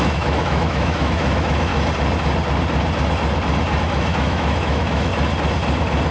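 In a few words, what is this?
boat engine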